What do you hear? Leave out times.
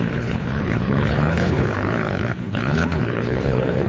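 Dirt bike engines revving and rising and falling in pitch as the bikes pass.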